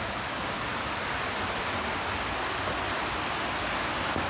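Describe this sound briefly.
Rocky mountain stream flowing over boulders, a steady rushing hiss.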